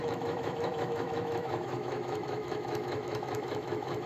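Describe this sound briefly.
Electric domestic sewing machine running steadily and sewing a long straight stitch through layered fabric.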